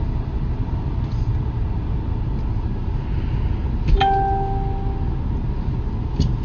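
Steady low rumble of a car's engine and road noise heard inside the cabin as it rolls slowly. About four seconds in, a click is followed by a single ringing ding that fades over about a second.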